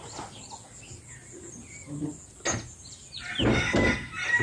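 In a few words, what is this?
rooster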